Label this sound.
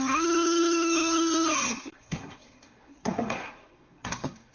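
cordless drill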